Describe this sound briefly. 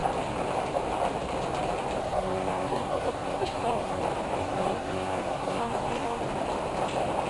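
Steady rain.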